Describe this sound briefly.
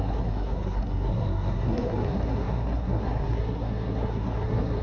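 Amusement-park ride car's engine running steadily as the car drives along its track, a constant low drone.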